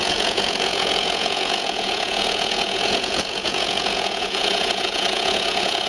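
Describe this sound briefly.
Tamiya Ford F-350 radio-controlled 4x4 truck running, its electric motor and gearbox whining steadily, heard up close from a camera mounted on the truck's hood.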